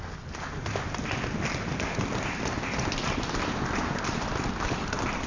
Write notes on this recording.
Weihnachtsblasen 2009. Wie im Bilderbuch: Es lag Schnee, und eine recht große Menge Menschen versammelte sich unter dem Rathausbalkon, auf dem eine ca. zehn Mitglieder starke Blaskapelle Weihnachtslieder spielte. Trotz der eisigen Temperaturen bekamen die Musiker einen ganz ordentlichen Sound hin, die Arrangements waren wirklich sehr nett. Manche der anwesenden Zuhörer sangen auch mit – sehr feierlich ...